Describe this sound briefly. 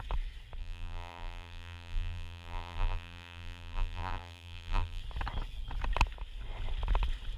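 Santa Cruz Megatower enduro mountain bike riding fast down a dirt singletrack: wind rumbling over the action camera's microphone, tyres rolling over dirt, roots and rocks, and an irregular rattle of chain and suspension knocks throughout.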